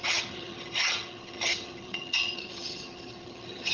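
Small steel parts of a handmade tap wrench being fitted together by hand: about five short, faint metal-on-metal scrapes and clicks as the plunger and a tap are worked into the wrench body.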